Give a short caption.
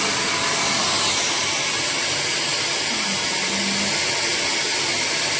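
A few light clicks.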